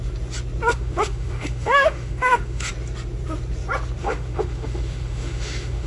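Five-day-old poodle puppies giving faint, short high squeaks and whimpers, several rising in pitch, the loudest a little over one and a half seconds in, over a low steady hum.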